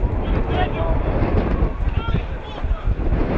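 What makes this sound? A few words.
shouting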